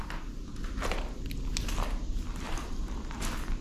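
Footsteps crunching over a floor strewn with rubble and debris, a string of uneven steps.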